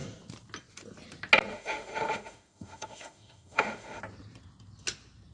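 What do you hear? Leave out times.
Metal hand tools clinking and knocking: a 15 mm socket, universal joint and long extension bars being fitted and worked onto the upper starter mounting bolt.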